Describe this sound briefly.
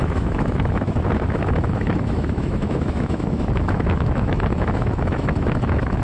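Steady wind noise on the microphone over a moving vehicle, loud and even throughout, strongest at the low end.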